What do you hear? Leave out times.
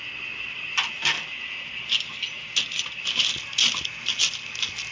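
A metal spoon stirring snails in their shells in an aluminium pot.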